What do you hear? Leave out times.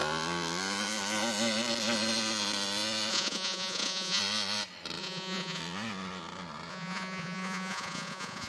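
Yamaha Blaster ATV's two-stroke single-cylinder engine revving up and down as it is ridden over gravel.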